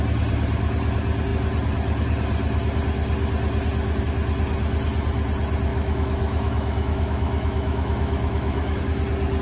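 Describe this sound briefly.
Porsche 928's V8 idling steadily.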